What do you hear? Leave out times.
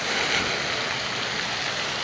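Steady rushing splash of a pond's spray fountain.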